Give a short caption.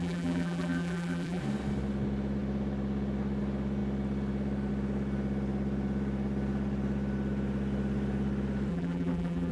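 Boat's outboard motor running steadily at cruising speed, a constant low engine hum.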